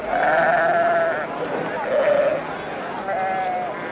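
A flock of sheep bleating: three long, wavering bleats, the first and loudest lasting about a second.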